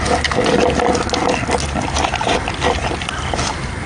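A pit bull–type dog lapping and snuffling at the bottom of a plastic bowl after its meal, with irregular wet clicks and slurps.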